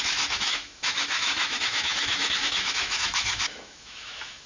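Sandpaper on a hand-held sanding block rubbed quickly back and forth over balsa wood, several strokes a second. The sanding breaks off briefly about a second in and stops a little before the end.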